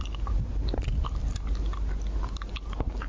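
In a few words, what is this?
crunching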